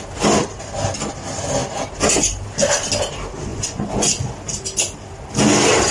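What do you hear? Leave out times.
Carpet being worked and trimmed by hand: irregular scraping and rubbing of carpet pile and backing.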